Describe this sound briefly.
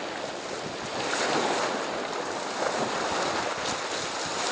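Black Sea waves breaking and washing up on the shore.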